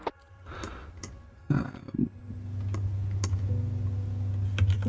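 Computer keyboard and mouse clicks, about half a dozen sharp ticks spread apart, over a faint steady low hum.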